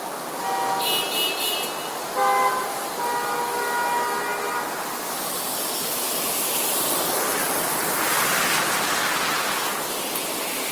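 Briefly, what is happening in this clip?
Vehicles driving slowly through street floodwater, their tyres churning up a steady wash of splashing water.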